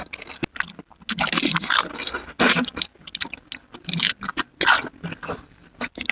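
Close-up crunching and chewing as dahi golgappe (crisp fried puri shells filled with yogurt) are bitten and eaten, in irregular bursts with short pauses between bites.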